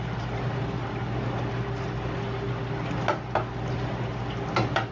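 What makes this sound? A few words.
jar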